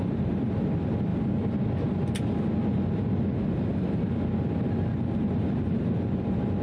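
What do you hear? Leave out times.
Steady in-flight cabin noise of an Embraer 190 airliner: its turbofan engines and rushing air make a deep, even drone, with a faint steady whine on top.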